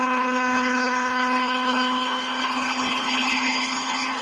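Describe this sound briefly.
Hand-held electric router running steadily at high speed while its bit carves a relief pattern into wood: a continuous motor whine over the rasp of the cutting.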